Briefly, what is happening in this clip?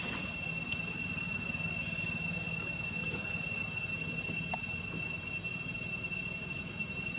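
Steady, shrill drone of an evening insect chorus, one high whine held without a break.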